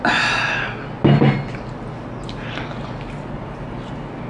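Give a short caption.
A gulp from a glass mug of iced drink.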